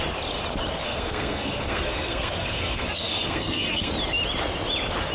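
Small birds singing, with many quick high chirps and warbling notes overlapping, over a steady low outdoor rumble, with soft regular footsteps of someone walking.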